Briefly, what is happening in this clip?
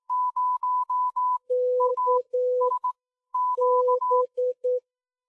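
Morse code sent as clean beeps, short and long, the groups of characters alternating between a higher and a lower pitch about an octave apart.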